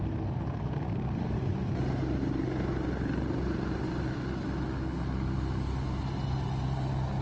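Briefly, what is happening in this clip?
Large turbine helicopter lifting off and climbing away.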